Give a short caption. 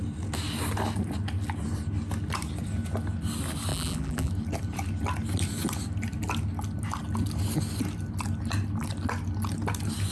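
English bulldog chewing small pieces of apple, with irregular open-mouthed smacks and clicks and a few longer, sloppier bursts of slobbering, over a steady low hum.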